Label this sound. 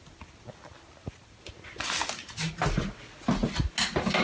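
insulation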